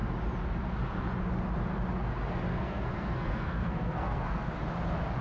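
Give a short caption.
Steady low rumble with a faint engine hum, from a distant motor running.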